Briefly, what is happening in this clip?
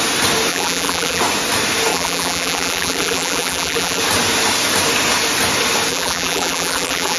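Automatic sheet-fed paper embossing machine running steadily as it feeds cards through its belts and rollers: a constant mechanical hum and hiss with a regular light clicking.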